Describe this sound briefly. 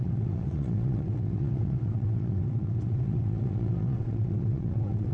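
Steady cabin noise inside a Boeing 747-8i on approach: a low, unchanging drone from its General Electric GEnx-2B engines, mixed with rushing airflow over the fuselage.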